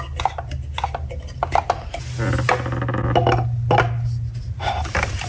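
Scattered hard clicks and knocks of plastic and brass fittings as a PVC pipe with a threaded brass adapter is handled and pushed onto the outlet of a small submersible aquarium pump, over a steady low hum.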